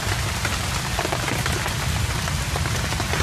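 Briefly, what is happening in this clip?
Steady rain falling in woodland, with many single drops striking close by.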